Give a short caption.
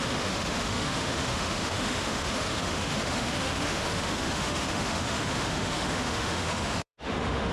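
Waterfall.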